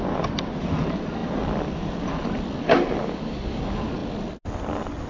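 Wind rushing over the microphone while riding a bicycle, with low rumble from the ride. A short louder knock comes about two and a half seconds in, and the sound cuts out for an instant near the end.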